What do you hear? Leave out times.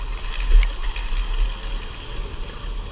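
Riding noise from a 2020 Sur-Ron electric dirt bike on a dirt trail: a gusty low rumble of wind buffeting the microphone, with a faint electric motor whine rising and falling.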